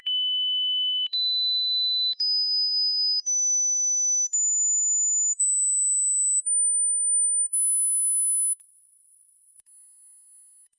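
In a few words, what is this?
test tone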